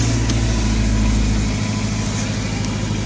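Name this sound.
car engine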